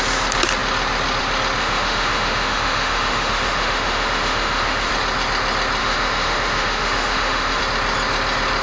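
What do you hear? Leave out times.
Scania P230 skip-loader truck's diesel engine running steadily while its hydraulic arms lift a skip container.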